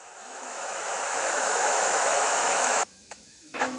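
A steady rushing hiss that swells over about two seconds, holds, then cuts off abruptly about three seconds in.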